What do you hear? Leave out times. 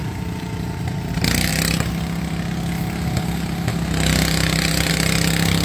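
Small garden tractor engine running at a constant speed.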